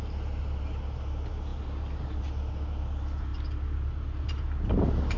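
A heavy diesel engine idles steadily as a low drone, most likely the rotator tow truck's engine running to drive its winches. About four seconds in there is a single sharp metallic clink, likely from the recovery chain.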